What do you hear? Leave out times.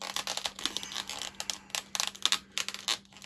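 Rubber parts of a large X-Plus Godzilla figure rubbing, scraping and creaking in irregular quick bursts as the tail is forced by hand into the socket in the body. The soft rubber is stiff and binding, so it goes in only with hard pushing and friction.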